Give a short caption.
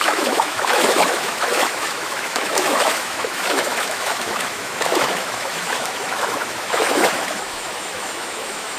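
Shallow rocky stream running loudly.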